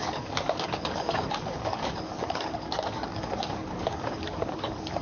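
Horses' hooves clip-clopping in a quick, irregular run of strikes as a parade team walks past.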